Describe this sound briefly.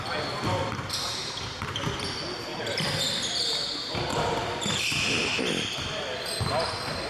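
Basketball bouncing on a hardwood gym floor during a pickup game, with players' voices calling out indistinctly, echoing in a large gymnasium.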